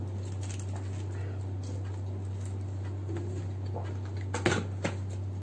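Close-miked chewing of a mouthful of cheese pizza: soft wet mouth clicks, with a sharper click about four and a half seconds in, over a steady low electrical hum.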